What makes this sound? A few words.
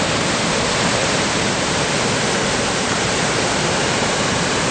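river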